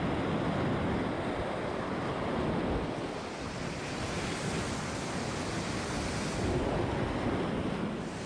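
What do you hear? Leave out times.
Loud rush of whitewater rapids heard from a kayak as it runs them. The noise swells and eases as the boat passes through the waves.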